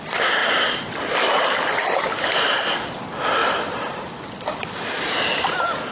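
Shallow water sloshing and swishing in a few soft surges, loudest in the first half.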